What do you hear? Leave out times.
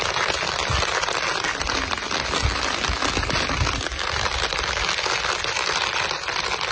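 Heavy rain falling on an open umbrella overhead: a steady, dense hiss of many small drop hits on the fabric canopy.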